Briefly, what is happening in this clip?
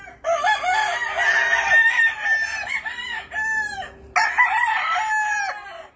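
Gamefowl roosters crowing repeatedly.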